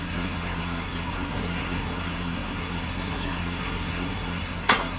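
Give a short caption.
Sailboat's inboard diesel engine running steadily under the cabin, a constant low drone.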